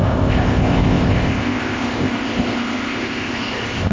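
Steady mechanical hum of airport machinery heard from inside a jet bridge. A low drone gives way about one and a half seconds in to a somewhat higher steady tone.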